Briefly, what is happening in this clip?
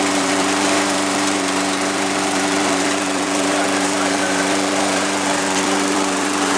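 Toro Recycler walk-behind mower's Briggs & Stratton single-cylinder engine running steadily at constant speed, just after starting. The engine runs in place with a garden hose feeding the deck washout port to flush clippings from under the deck.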